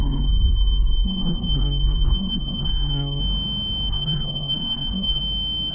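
A steady high-pitched ringing tone, the film's ear-ringing effect for a dazed character, over a deep low rumble that slowly fades.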